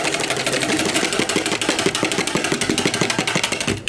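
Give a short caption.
Wire balloon whisk beating a thick cream mixture in a bowl by hand: fast, continuous scraping and slapping strokes.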